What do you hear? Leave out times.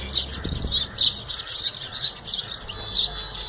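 House sparrows chirping continuously: many short, quick, overlapping high chirps.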